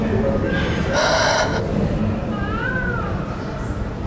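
A woman's grief-stricken cry: a sharp, gasping sob a little over a second in, then a short whimper that rises and falls in pitch near three seconds.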